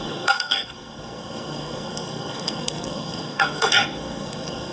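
A few light clicks of a metal spoon while spooning pineapple syrup over a sponge cake layer: a pair about half a second in and a quick cluster of three shortly before four seconds, over faint room tone.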